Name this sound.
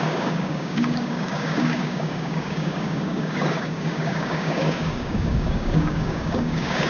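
waves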